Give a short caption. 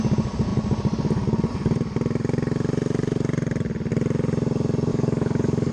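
A mini bike's stage 3 Predator 212 single-cylinder engine running hard under the rider at speed.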